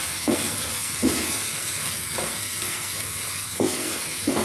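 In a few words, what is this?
frying pan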